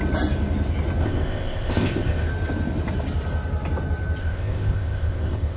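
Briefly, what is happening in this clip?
Diesel locomotive's engine rumbling steadily as it rolls slowly past close by, with a thin wheel squeal and a few sharp clicks of the wheels over the rail.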